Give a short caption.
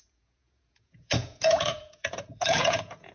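Zinc-plated steel bolts clinking against a glass beaker, a few separate clicks with short high pings.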